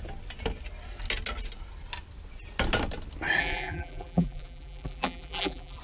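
Fishing rods and gear clattering in a vehicle's cargo area as a rod is pulled out: a string of sharp clicks and knocks, with a brief scrape about three and a half seconds in.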